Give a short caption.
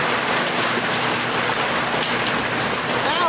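Steady rush and splash of water as live trout are flushed from a stocking truck's tank and down a chute, the fish churning in the water.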